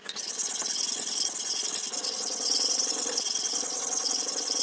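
Hatchet's steel edge being rubbed back and forth on a sharpening stone, a steady gritty hiss that stops suddenly near the end.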